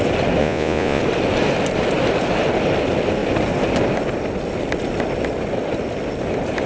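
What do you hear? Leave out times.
Mountain bike riding along a dirt trail: a steady rushing noise of tyres and air, with scattered small clicks and rattles.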